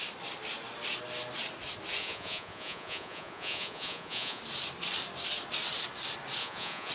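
Paintbrush scrubbing primer onto rough render at a wall corner: a quick run of short scratchy brush strokes, about four a second, that stops shortly before the end.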